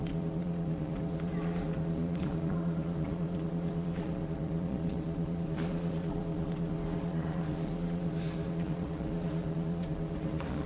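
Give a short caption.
Steady electrical buzz from the sound system, a flat chord of evenly spaced tones that never changes, with faint scattered knocks and shuffles underneath.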